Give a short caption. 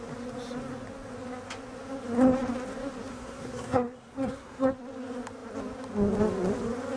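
Honeybee colony buzzing, a dense steady hum from many bees that the beekeepers find noisy. Scattered short clicks and knocks sound through it.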